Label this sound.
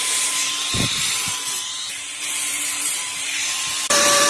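power tool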